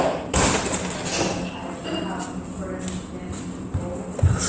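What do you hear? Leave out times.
Several sharp thuds, spread out and irregular, of a football being kicked and bouncing during an indoor game.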